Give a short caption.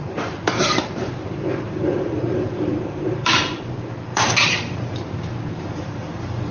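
Wooden spatula scraping sauce and vegetables out of an aluminium pan, with a fork clinking in a serving dish: irregular clusters of short scrapes and taps.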